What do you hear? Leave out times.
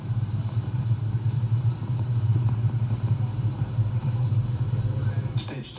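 Steady low rumble of launch-pad ambient audio from a live rocket-launch broadcast, heard through computer speakers.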